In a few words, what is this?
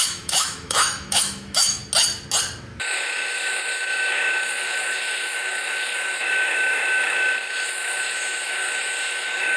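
belt grinder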